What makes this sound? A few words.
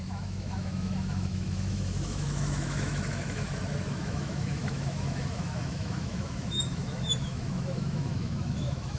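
monkey, engine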